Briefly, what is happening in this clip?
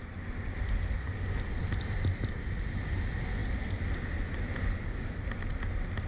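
Skis scraping and hissing over hard, icy snow on a fast downhill run, under heavy wind buffeting on the microphone.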